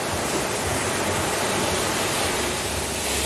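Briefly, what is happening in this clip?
Ocean waves breaking and washing up on a sandy beach: a continuous rush of surf that swells and eases a little as the breakers come in.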